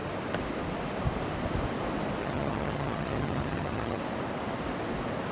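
Steady wash of sea surf and wind, with light wind buffeting on the microphone now and then.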